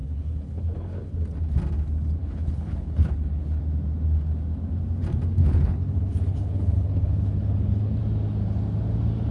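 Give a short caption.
Engine and road noise inside a moving car's cabin: a steady low rumble.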